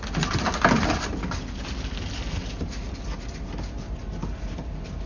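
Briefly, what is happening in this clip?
A dog's paws crunching and pattering softly through snow as it runs.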